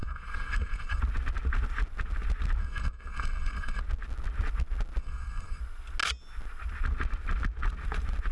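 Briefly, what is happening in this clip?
Mountain bike riding down a rocky dirt trail: wind rushing over the microphone with a steady rumble, and constant rattling clatter and knocks from the bike over rocks and gravel.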